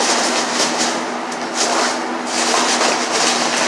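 Hands rummaging through foam packing peanuts in a cardboard box: an irregular rustling and crackling, with a plastic bag crinkling alongside.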